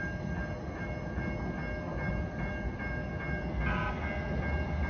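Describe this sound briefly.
Siemens S700 light rail train running away down the track: a steady low rumble with a faint steady whine.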